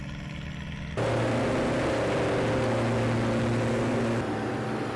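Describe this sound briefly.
Propeller engines of a light twin-engine aeroplane running.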